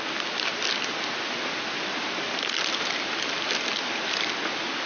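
Steady rush of creek water, with a plastic zip bag crinkling several times as it is handled, loudest about two and a half to three seconds in.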